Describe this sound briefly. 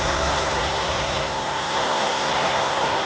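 Pressure washer running with a foam cannon on the lance, giving a steady hiss of spray over the machine's motor hum.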